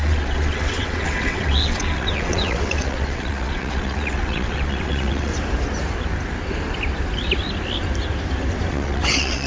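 Outdoor ambience: steady wind rumble on the microphone, with scattered short bird chirps.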